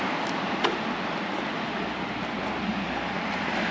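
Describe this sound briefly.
Road traffic on a street.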